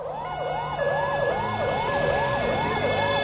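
An emergency siren wailing in fast, even rise-and-fall sweeps, about two and a half a second. It fades in quickly at the start.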